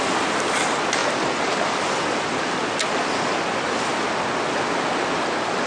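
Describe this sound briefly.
Steady rush of fast-flowing river water over rock.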